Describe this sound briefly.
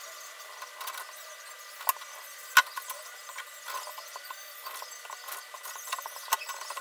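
Kitchen knife cutting the crusts off slices of white bread on a bamboo cutting board: irregular crunches and light knocks of the blade on the wood.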